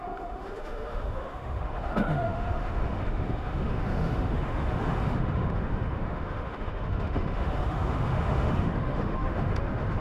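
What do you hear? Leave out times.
Sur-Ron electric dirt bike pulling away.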